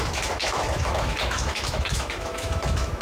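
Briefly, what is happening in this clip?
A quick, irregular run of sharp taps and clicks with low thuds underneath.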